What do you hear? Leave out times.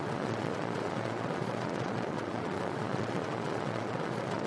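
Heavy rain falling steadily on a metal roof, a dense, even hiss of drops with no let-up.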